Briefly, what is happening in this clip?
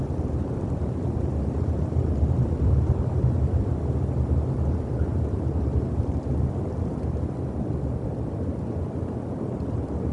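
Steady low rumble of wind buffeting an outdoor nest-camera microphone, rising and falling irregularly in gusts.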